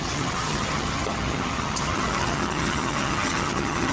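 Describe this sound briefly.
Hurricane wind and rain rushing steadily, with gusts buffeting the microphone in a heavy rumble.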